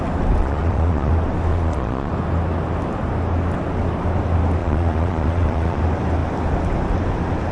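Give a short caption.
Steady rush of flowing river water around a wading angler.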